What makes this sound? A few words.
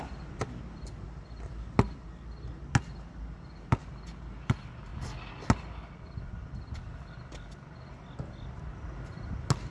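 thumps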